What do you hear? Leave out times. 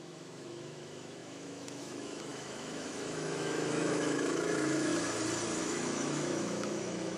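A motor vehicle passing by.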